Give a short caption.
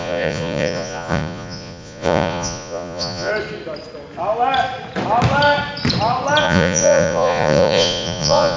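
A basketball game heard in an echoing sports hall: the ball dribbled on the wooden court, trainers squeaking, and players shouting to each other.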